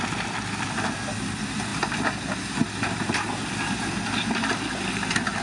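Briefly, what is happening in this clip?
Excavator's diesel engine running steadily, with a few sharp knocks.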